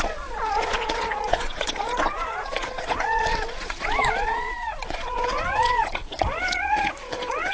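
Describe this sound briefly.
Newborn Weimaraner puppies squeaking and whimpering: many short, overlapping cries that rise and fall.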